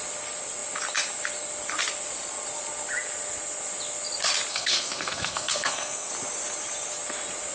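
Scattered sharp clicks and snaps, with a quick cluster of them about four and a half to five and a half seconds in, over a steady high-pitched insect drone.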